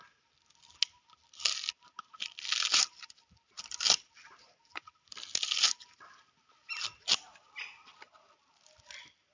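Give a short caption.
Coconut husk being torn off with the teeth: repeated sharp ripping and crunching of the dry fibres, in short irregular bursts with brief pauses between pulls.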